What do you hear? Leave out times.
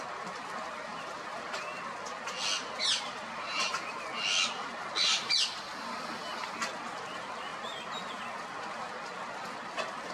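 Wild ring-necked parakeets squawking.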